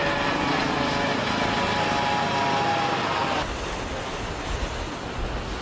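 Turbine helicopter flying overhead, a steady whine of several tones over rotor noise. About halfway through it cuts to a boat engine's low rumble with the rushing of its wake and water.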